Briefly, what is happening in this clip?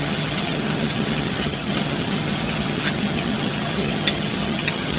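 Steady hum and hiss of a running car heard inside the closed cabin, with scattered faint clicks of chewing and lip smacks as fried chicken is eaten.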